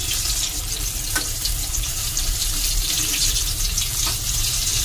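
Batter-coated apple slices deep-frying in hot oil in an aluminium kadai: a steady sizzling hiss, with a couple of light clicks as a metal spoon turns the slices, over a steady low hum.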